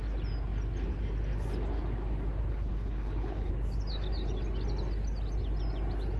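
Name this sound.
wind turbine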